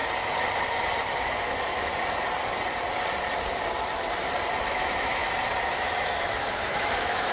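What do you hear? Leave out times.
Electric motor and gearbox of a 1/10-scale RC crawler (550-size motor) whining steadily as it drives, the pitch wavering slightly with the throttle.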